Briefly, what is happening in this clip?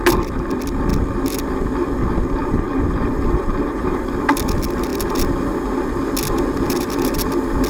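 Steady rumble of road and wind noise from a camera on a moving bicycle, tyres on a wet road, with a DAF truck following close behind.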